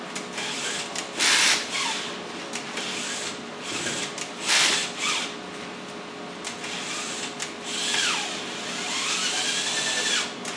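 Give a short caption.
Cordless drill driving a tap to cut threads in freshly drilled holes in a mounting plate. It runs in several short bursts.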